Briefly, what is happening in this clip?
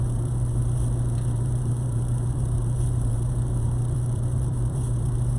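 Steady low electrical hum under a constant hiss, unchanging throughout; no other events.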